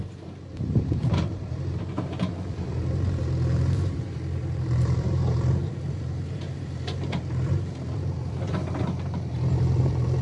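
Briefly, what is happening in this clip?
JCB 3DX backhoe loader's diesel engine running steadily as the backhoe digs.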